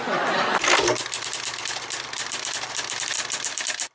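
Rapid, irregular clicking like typewriter keys, several clicks a second over a low steady hum, starting about a second in and cutting off suddenly at the end.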